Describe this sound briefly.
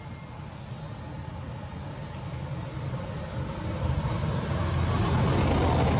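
A motor vehicle going past.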